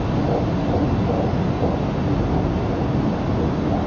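Steady low rumble of an X'trapolis 100 electric multiple unit running along the track, heard from inside the carriage.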